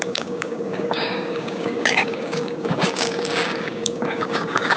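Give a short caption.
Packaging in a box being rummaged through by hand close to the microphone: crinkling and rustling with scattered sharp clicks and knocks. A faint steady hum runs underneath.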